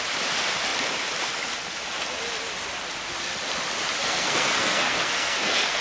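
Small ocean waves washing up on a sandy beach, a steady surf hiss, with wind rumbling on the microphone.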